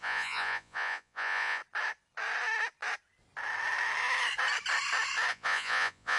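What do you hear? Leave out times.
Red junglefowl (labuyo) rooster crowing loudly, repeated held calls broken by many abrupt cutouts.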